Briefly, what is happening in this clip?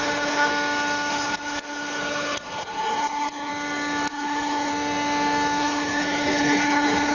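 Welding robot's MIG/MAG arc crackling and hissing steadily on a steel excavator arm, with several steady humming tones beneath.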